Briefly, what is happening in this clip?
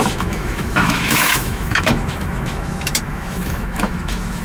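Plugs being pushed into the outlets of a Growatt Infinity 1300 portable power station and cables handled, making scattered clicks and knocks.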